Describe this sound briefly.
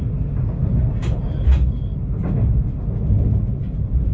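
Stadler GTW train running along the track.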